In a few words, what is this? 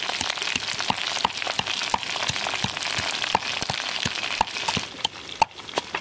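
boiling pot, mortar and pestle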